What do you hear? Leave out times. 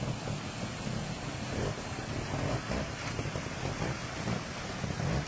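Trials motorcycle engine running at low revs, pulsing unevenly as the rider feeds the throttle to climb over rocks in a stream, over a steady rush of flowing water.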